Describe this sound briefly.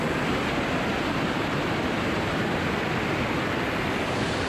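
Steady, loud rush of wind and road noise from travelling in a vehicle, with a constant low rumble.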